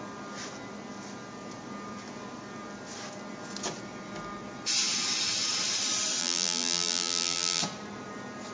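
Homemade thermoforming vacuum machine running with a steady hum and whine. About four seconds in, a loud hiss of rushing air starts abruptly, lasts about three seconds and cuts off sharply.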